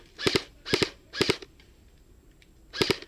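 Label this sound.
airsoft gun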